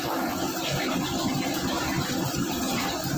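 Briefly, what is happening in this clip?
Steady rushing noise of a commercial kitchen at work.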